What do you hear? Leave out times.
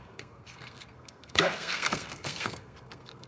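Vocal percussion into a handheld microphone.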